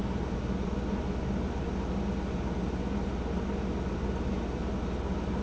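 Steady low hum and hiss of background room noise picked up by the microphone, with no distinct event.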